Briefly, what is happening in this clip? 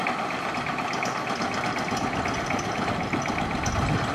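Long-tail boat engine running steadily, driving the propeller on its long shaft.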